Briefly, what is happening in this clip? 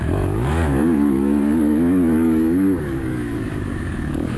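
KTM SX-F four-stroke single-cylinder motocross engine under hard riding. The revs climb and fall again and again as the bike accelerates and shifts, and the level drops suddenly several times when the throttle is shut off.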